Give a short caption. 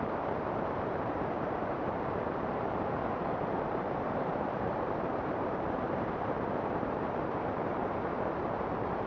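Steady soft white noise with the high end rolled off: an even, muffled hiss that never changes.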